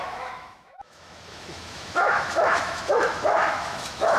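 German Shepherd barking about six times in quick succession at the food held in its handler's hand, after a short quiet gap.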